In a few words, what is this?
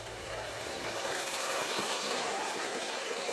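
model train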